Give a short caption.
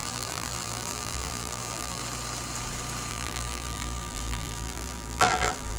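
Steak sizzling on the hot grate of an electric indoor grill preheated to about 400 degrees, over a steady low hum.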